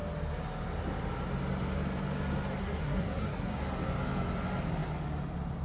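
Lada Niva 4x4 driving slowly past on a dirt farm track, its engine running steadily. The sound grows louder through the middle as the car comes closest, then eases off a little near the end.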